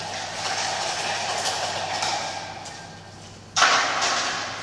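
Water being stirred and poured, a steady rushing, bubbling noise, then a sudden loud splash about three and a half seconds in that dies away over a second or so, echoing in a large hard-walled hall.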